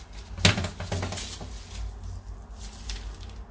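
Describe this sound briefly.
Screwdriver working loose a metal shower floor drain strainer: scattered metal clinks and scrapes against the grate and tile, with a few sharper clinks.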